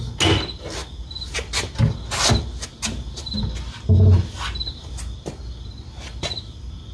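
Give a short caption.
Hinged plywood cabinet doors being handled and pushed shut: scattered wooden clicks and thunks.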